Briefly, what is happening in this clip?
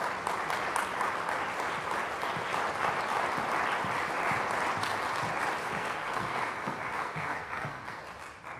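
Audience applauding.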